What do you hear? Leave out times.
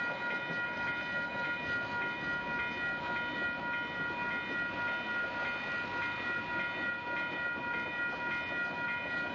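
A train rolling past on the rails, a steady rush of wheel noise with a regular pulsing clatter. A steady high ringing tone runs unchanged through it.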